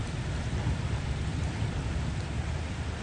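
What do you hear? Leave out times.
Steady rain hissing, with a low rumble of thunder underneath that swells and eases.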